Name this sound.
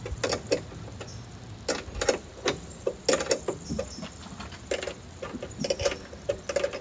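luggage rack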